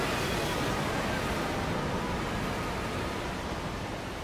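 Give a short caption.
Dense, steady noise like TV static, with a few faint held tones in it, slowly fading.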